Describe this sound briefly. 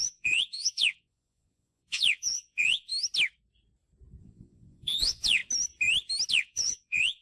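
Oriental magpie-robin singing.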